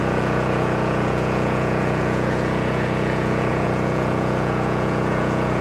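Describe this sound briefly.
Steady drone of an engine running at an even speed, a hum of several fixed tones that never changes.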